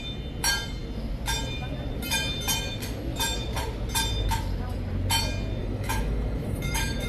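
Metal percussion accompanying a Ba Jia Jiang temple troupe: sharp metallic strikes, each ringing briefly with several overtones, coming irregularly about two a second over a low rumble of crowd and street noise.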